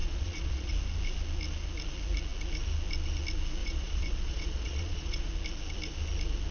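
Underwater microphone audio: a steady low rumble with faint, even ticking about two to three times a second.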